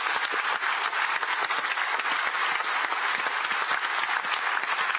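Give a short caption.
Large audience applauding.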